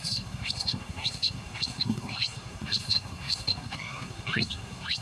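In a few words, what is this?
baby monkey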